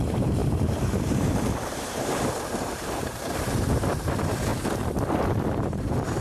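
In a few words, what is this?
wind noise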